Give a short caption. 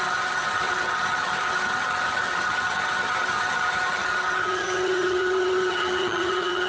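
Heat gun running steadily.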